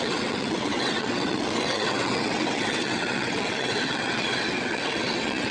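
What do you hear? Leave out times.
Florida East Coast intermodal freight train rolling past at speed: steady rumble of wheels on rail from the passing double-stack cars, with occasional sharp clacks as wheels cross the rail joints.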